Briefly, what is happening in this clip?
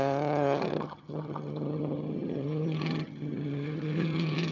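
Subaru Impreza rally car's turbocharged flat-four engine driven hard on a stage, its pitch climbing and dropping over and over as the driver accelerates, shifts and lifts for corners, over several passes.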